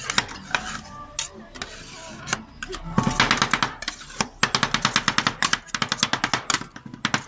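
Metal spatulas chopping ice cream and fruit on a frozen metal plate: rapid clacking of about ten strikes a second, in runs with short breaks, starting about two and a half seconds in.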